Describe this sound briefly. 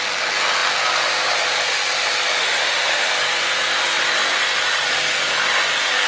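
Jigsaw running and cutting through a pine board.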